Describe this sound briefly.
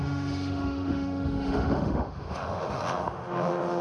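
Cessna 182 single-engine airplane taking off and climbing away, its six-cylinder piston engine and propeller droning steadily at full power.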